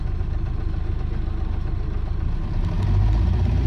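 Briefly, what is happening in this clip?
Inside a city bus, the diesel engine of an Isuzu PJ-LV234N1 bus idles low.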